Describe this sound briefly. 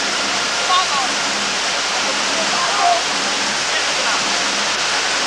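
Rushing whitewater in a slalom channel, a steady loud roar of churning water, with short distant voices calling over it now and then.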